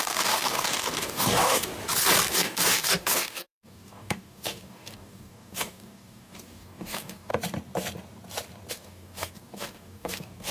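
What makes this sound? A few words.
slime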